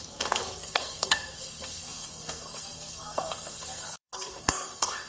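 Grated carrots and garlic sizzling in olive oil in a wok, stirred with a metal slotted spoon that scrapes and clicks against the pan several times. The sound drops out briefly about three and a half seconds in.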